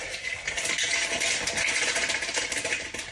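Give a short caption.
Soft, fine crackling rustle of a small paper sachet of whipped-cream stabilizer being shaken out into a tall stainless steel pot.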